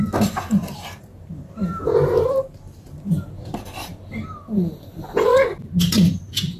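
Domestic cat meowing by a plate of chicken: one drawn-out meow about two seconds in and another about five and a half seconds in, with softer short mews between. A few sharp clicks are heard, the loudest near the end.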